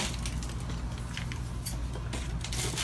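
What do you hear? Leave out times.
A padded plastic mailer being cut with scissors and torn open.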